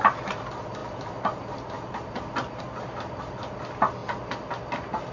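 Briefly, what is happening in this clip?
Pen working on paper laid on a hard tabletop: a long run of irregular light ticks and taps in clusters, over a faint steady hum.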